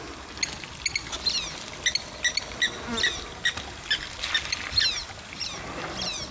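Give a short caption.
Many small birds chirping and calling over and over, with a few sharp clicks in between.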